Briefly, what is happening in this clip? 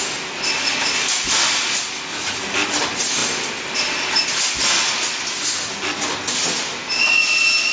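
Automatic rebar mesh welding machine running.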